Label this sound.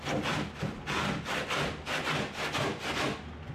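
handsaw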